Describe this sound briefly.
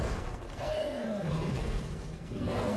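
Designed Deinotherium creature vocalization, mixed from animal recordings such as elephant, walrus, boar and bear: three long, low calls.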